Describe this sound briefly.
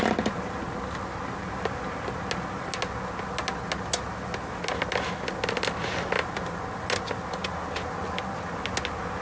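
Newly hatched chicks peeping inside an incubator over a steady hum, with scattered light clicks.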